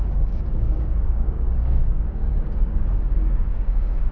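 Cab noise of a Ram ProMaster-based Class C motorhome under way: a steady low engine and road rumble heard from inside the cab.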